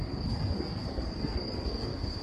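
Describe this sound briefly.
Crickets trilling steadily as one high, unbroken tone, over a low outdoor rumble.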